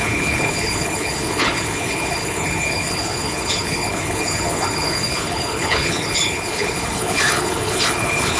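Steady hum and noise of foundry workshop machinery with a thin, high whine running through it, broken by a few short scrapes and knocks of a shovel working moulding sand.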